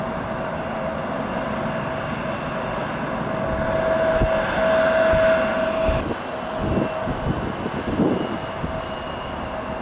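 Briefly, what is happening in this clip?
Embraer E175's GE CF34 turbofan engines running with a steady whine.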